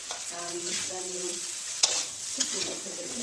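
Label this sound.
stir-frying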